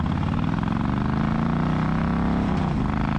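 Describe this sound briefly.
Motorcycle engine accelerating, its pitch climbing with a few brief breaks like gear changes.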